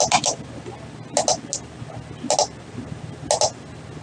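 Computer mouse and keyboard clicks in short pairs and threes, about once a second, as a list is selected, copied and pasted into a spreadsheet.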